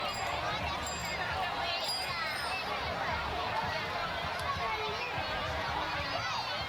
Mapinduzi Rd, Zanzibar, Tanzania - Zanzibar Funfair
Zanzibar Funfair. Roasted squid and lemonade are the dominant snacks.
Zanzibar زنجبار, Tanzania, 7 June